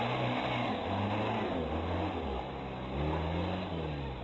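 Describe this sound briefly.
Toyota off-road 4x4's engine revving hard in repeated bursts, its pitch rising and falling as the driver works the throttle through deep mud.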